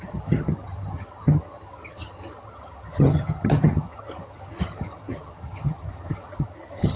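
Eating dal bhat by hand: soft chewing and mouth sounds and fingers mixing rice on the plate, a scatter of small clicks and squishes, with one louder thump about halfway through.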